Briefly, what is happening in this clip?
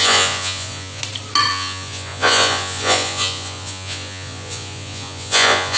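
Metal spatula scraping and knocking in a stainless-steel pan as fried rice is scooped out onto a plate, in several separate strokes.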